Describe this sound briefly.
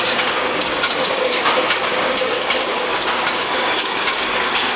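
Skew rolling steel-ball mill running, rolling red-hot steel bar into balls: a steady, dense metallic clattering and clinking.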